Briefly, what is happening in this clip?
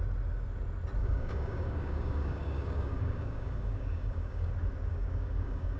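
Volvo semi-truck's engine running with road noise, heard inside the cab as a steady low rumble.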